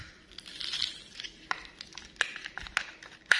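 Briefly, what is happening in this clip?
Hard plastic toy train parts being handled and fitted together by gloved hands: irregular clicks, knocks and scrapes of plastic.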